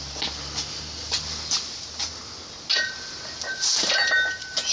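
Iron barbell plates clank sharply about two and a half seconds in as the bar is pulled up off its blocks, leaving a thin ringing tone. This is followed by a run of strained, noisy breaths as the lifter cleans the 80 kg bar to his chest.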